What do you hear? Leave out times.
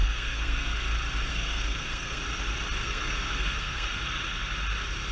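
Onboard sound of a Sodi kart at racing speed: its engine running, pitch rising and falling through the corners, under heavy wind noise on the microphone.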